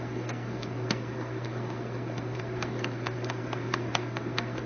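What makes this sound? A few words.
needle scraping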